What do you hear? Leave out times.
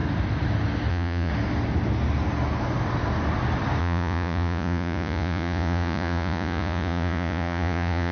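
Road noise heard from inside a moving car on a freeway: a steady low rumble of engine, tyres and passing traffic.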